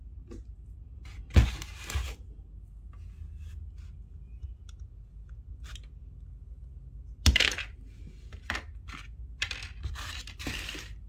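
Close handling of a plastic bottle cap, a wire coil spring and a thin plastic rod as they are fitted together and the rod is cut, giving several short bursts of rustling, clicking and scraping, loudest about a second in and about seven seconds in.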